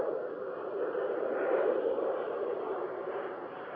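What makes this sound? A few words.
siren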